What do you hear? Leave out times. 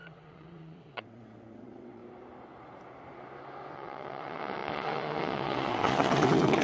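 2017 Subaru WRX STI rally car's turbocharged flat-four engine approaching at speed on a gravel stage, growing steadily louder.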